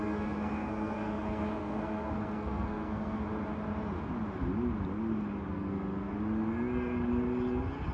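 Jet ski engine running at speed out on the water, its note holding steady, then dipping and climbing about four and a half seconds in and rising again a couple of seconds later as the throttle changes.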